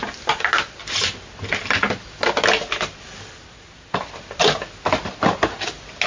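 Clear plastic packaging crinkling and clicking as a smart band is fitted back into its plastic case by gloved hands, in short irregular bursts with a pause of about a second near the middle.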